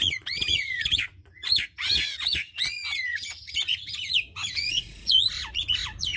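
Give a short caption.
An Asian pied starling (jalak suren) and a myna calling loudly at close range. The calls mix repeated arched, rise-and-fall whistles with harsh squawking chatter.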